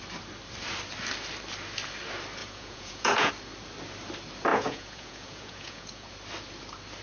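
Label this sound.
whipped cream can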